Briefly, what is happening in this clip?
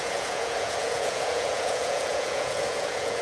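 O-scale model trains running on the layout: a steady rumble of wheels on the track and the locomotives' motors.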